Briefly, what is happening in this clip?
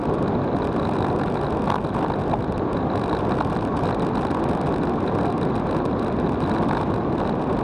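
Steady rush of wind on the camera's microphone, mixed with tyre and road noise, from a road bicycle descending fast.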